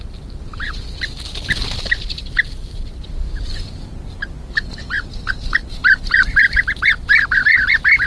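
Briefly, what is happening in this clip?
European bee-eaters calling: clusters of short, rolling calls come and go.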